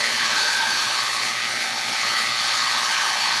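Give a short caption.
Battery-powered portable power washer running on its turbo setting: a steady high-pitched motor whine with the hiss of the water spray.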